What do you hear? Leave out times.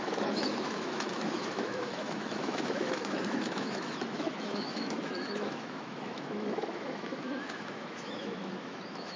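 Feral rock pigeons cooing in a low, continuous murmur that swells a few times, with small birds chirping now and then above it. There are light ticks of beaks pecking grain on the ledge.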